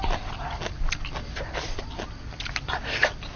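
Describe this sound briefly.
A person eating a spicy seafood salad with crisp fresh vegetables: scattered crunches, chewing and the small clicks of shellfish being picked over.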